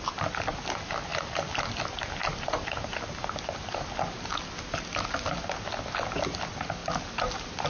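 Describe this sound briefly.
Hand wire whisk stirring a thick cream cheese and yogurt filling in a bowl: rapid, irregular wet squelching and clicking strokes.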